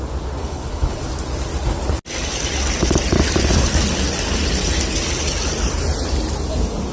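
Small creek running over a fallen log: a steady rush of water that begins after a brief break about two seconds in, with a few soft thumps soon after.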